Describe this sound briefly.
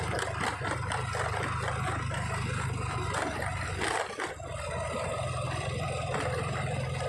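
Steady low hum of a car's engine and road noise heard from inside the cabin while driving slowly in traffic.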